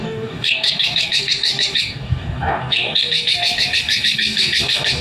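Long-tailed shrike (cendet) giving rapid, harsh chattering calls, about nine sharp high notes a second, in two bursts of over a second each with a short gap, and a third starting near the end.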